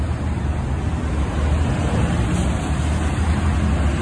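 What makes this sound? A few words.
truck engine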